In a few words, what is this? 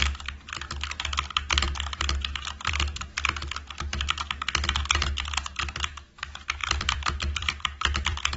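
mechanical keyboard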